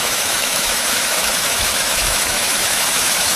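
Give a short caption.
Water gushing out of the open end of a disconnected micro-hydro supply pipe and splashing onto the ground, flushing debris out of the line. It runs steadily.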